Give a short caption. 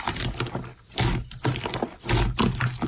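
Hands squeezing and kneading slime, a dense run of small pops and crackles as trapped air is pressed out.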